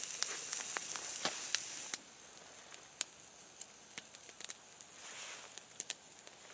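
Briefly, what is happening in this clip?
Bacon and pork chops sizzling on a fire-heated rock, with the wood fire crackling and popping in dense clicks.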